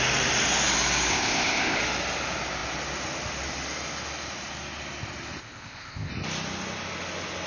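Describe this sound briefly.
Trucks passing close at speed one after another, their diesel engines running loud over steady tyre and road noise.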